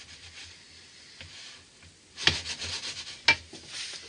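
Wooden fork stirring and scraping through gravy and sausages in a frying pan: faint at first, louder from about two and a half seconds in, with a sharp knock of wood on the pan about a second later.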